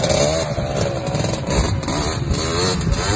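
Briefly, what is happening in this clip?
Quad engines under throttle.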